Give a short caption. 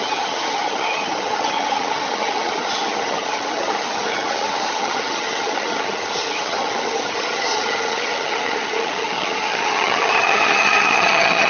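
JR East commuter electric train running along the platform.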